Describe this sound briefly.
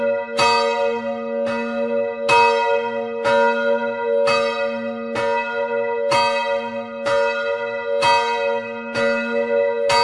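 A single swinging bronze church bell ringing.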